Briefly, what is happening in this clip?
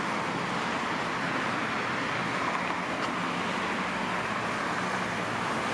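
Steady road traffic on a busy multi-lane road: cars passing close by in a continuous wash of engine and tyre noise, with no sudden events.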